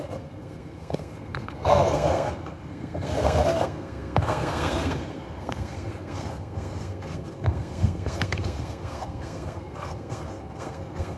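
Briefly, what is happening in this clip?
Paintbrush bristles rubbing and scraping across a painted canvas in short strokes.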